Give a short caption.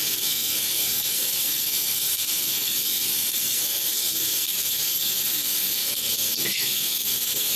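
Batter sizzling in a hot multi-cavity askaliya mould pan on a gas stove, a steady high hiss.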